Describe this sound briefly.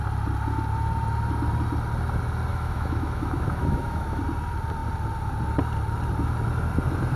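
BMW GS Adventure motorcycle engine running steadily while riding a rough dirt track, with a whine that wavers in pitch and rumble on the microphone. A few sharp knocks from the bike jolting over bumps.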